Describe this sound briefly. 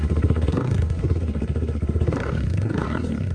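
KTM RC 390's single-cylinder engine, fitted with an aftermarket slip-on exhaust, revved by hand on the stand for a sound check.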